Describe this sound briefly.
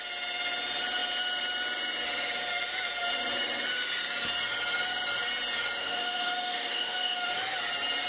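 Electric rotary polisher with a foam pad running against a black enamel stove top, a steady motor whine as it buffs off baked-on buildup.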